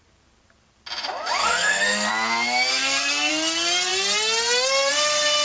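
NTM Prop Drive 2836 2200kv brushless outboard motor spinning an APC 7x5 electric prop on 3S in a thrust test. About a second in it starts and winds up in a steadily rising whine over about four seconds, with a rush of air, then holds at full throttle with a steady high whine.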